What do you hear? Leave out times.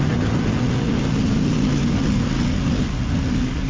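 Honda petrol walk-behind lawn mower running steadily while cutting long grass.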